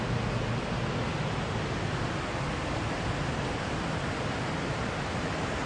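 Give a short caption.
Steady rush of turbulent river water flowing below a dam: an even, unchanging hiss.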